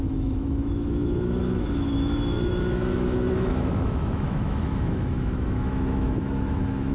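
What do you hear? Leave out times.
2022 Yamaha Ténéré 700's parallel-twin engine through an Arrow high exhaust, pulling hard under throttle with its pitch climbing and stepping through the gears.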